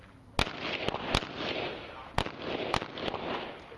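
Handgun shots on an outdoor range: four loud shots at irregular intervals of about half a second to a second, with a couple of fainter sharp cracks between them, each followed by a short echoing tail.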